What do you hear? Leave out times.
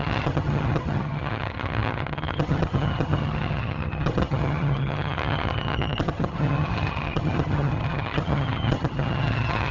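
Starmine fireworks barrage of large shells: sharp bangs in quick succession over a dense crackle, with thin whistles that fall in pitch again and again.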